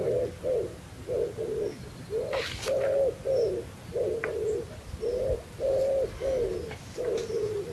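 A pigeon cooing: a long run of short, repeated low coos in phrases, with a few faint high chirps from small birds.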